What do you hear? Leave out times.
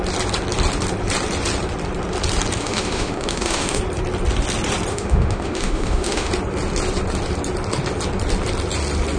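A courier parcel being handled.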